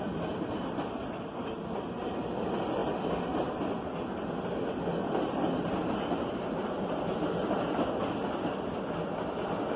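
New York City subway Q train running past along the platform: a steady rumble of steel wheels on rail that slowly grows louder.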